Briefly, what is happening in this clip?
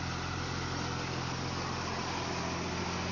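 IMT 542 tractor's diesel engine running steadily while it drives a SIP Tornado 40 corn picker harvesting maize, a deep, even engine hum.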